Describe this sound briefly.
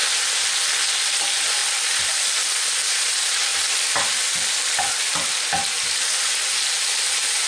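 Baby spinach sizzling in hot olive oil in a frying pan, a steady hiss throughout, as a spatula stirs the leaves.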